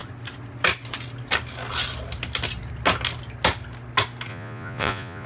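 Playing-card-sized tarot cards being gathered, squared and tapped down on a wooden tabletop: a string of sharp clicks, roughly two a second, with a brief papery swish of cards sliding about halfway through.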